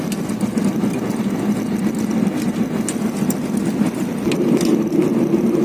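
Airliner cabin noise during landing: a steady rumble of jet engines and rushing air heard from inside the cabin. About four and a half seconds in, a steadier hum rises over it.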